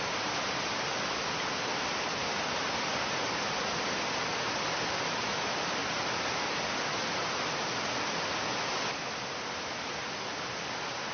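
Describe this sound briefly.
Steady loud hiss like static.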